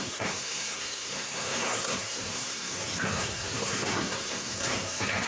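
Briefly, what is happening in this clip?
Spice masala sizzling as it fries in an aluminium pan, with a wooden spatula scraping and knocking against the pan half a dozen times.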